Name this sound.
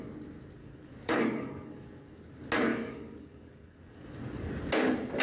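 hammer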